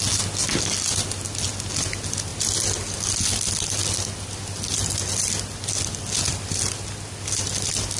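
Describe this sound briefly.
Irregular bursts of scratching and rustling on a fleece blanket, as a British shorthair cat bats at a feather wand toy.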